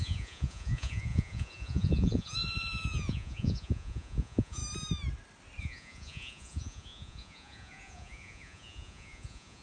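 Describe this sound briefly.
Kittens mewing.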